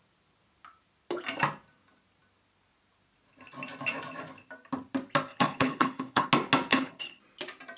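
A glass bottle in pans of water: a short splash about one and a half seconds in, then water sloshing and ice cubes clinking against the bottle and the pan for about four seconds as it is plunged into ice water. This is a thermal-shock attempt to crack the bottom off the bottle, and the glass does not crack.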